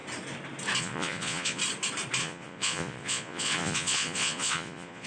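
Irregular knocking and clicking as insulated copper refrigerant pipes are handled and fitted against the metal frame of a ceiling-suspended air conditioner.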